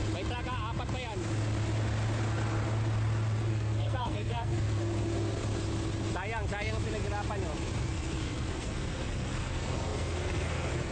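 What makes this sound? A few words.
truck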